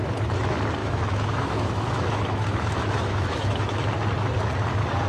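Two drag race cars' engines idling with a loud, steady low rumble as the cars pull up to the starting line.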